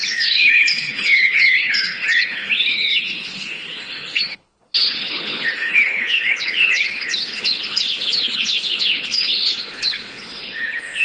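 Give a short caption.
Birds chirping and singing, many quick calls and rapid trills overlapping.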